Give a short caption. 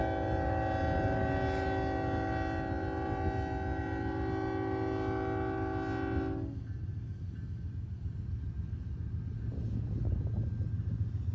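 Union Pacific GE diesel locomotives pulling a long freight train past at close range.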